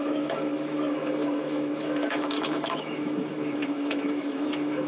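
Three short, light taps on a desk, about half a second in, just past two seconds and near three seconds, over a steady low hum.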